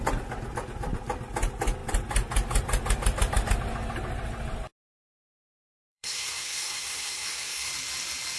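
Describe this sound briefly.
Small DC gear motors on a homemade model tractor whining steadily as its motor-driven auger drills into sand.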